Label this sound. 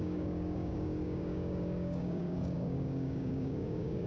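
truck engine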